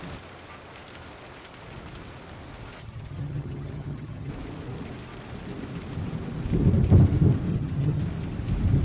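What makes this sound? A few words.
rain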